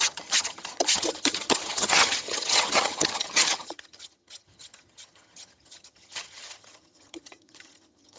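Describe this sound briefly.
Stiff green fan-palm fronds being handled and split.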